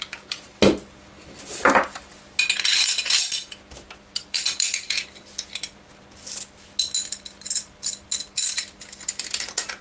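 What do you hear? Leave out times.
Metal clicks, clinks and scraping of a Tokarev TT-33 pistol being field-stripped by hand: the slide, recoil spring, barrel bushing and small steel parts are worked loose and set down on the table, one sharp knock after another, with stretches of scraping in between.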